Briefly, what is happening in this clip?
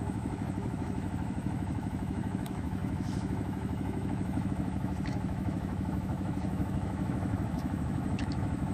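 Steady drone of an engine running at a constant speed, with a few faint clicks scattered through it.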